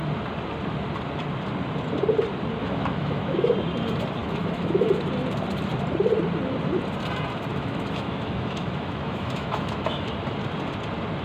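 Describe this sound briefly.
Domestic pigeons cooing over a steady low hum, with a run of four short coos in a row and a couple more later.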